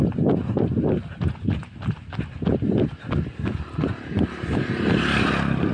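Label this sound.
footsteps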